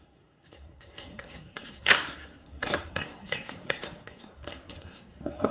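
Tarot cards being shuffled and handled by hand: an irregular run of short, crisp card flicks and taps, the loudest about two seconds in.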